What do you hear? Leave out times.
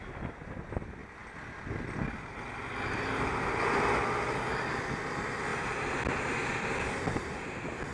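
Wind rushing over a bicycle-mounted camera's microphone while riding in traffic, mixed with the running engine of a bus ahead and nearby cars. The rush swells and fades a couple of times.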